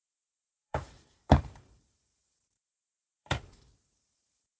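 Cardboard AirPods box knocked and bumped while it is handled and its paper insert is slid out: three dull knocks, the second, half a second after the first, the loudest, and a third about two seconds later.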